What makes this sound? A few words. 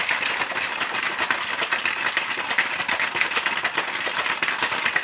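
cocktail shaker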